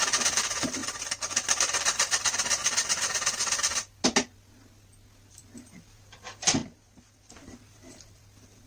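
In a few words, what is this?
kitchen utensils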